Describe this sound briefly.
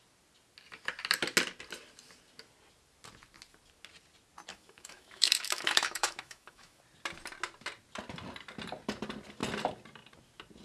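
Keys and metal keyrings clinking and jangling as they are handled and hung on the metal pegs of a small wooden key rack, in irregular bursts of clicks, with some rustling of sticker sheets.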